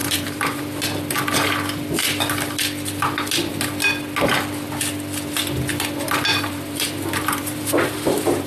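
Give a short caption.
Ladyfinger biscuits being broken by hand into small pieces onto a ceramic plate: faint, irregular small cracks and clicks over a steady low hum.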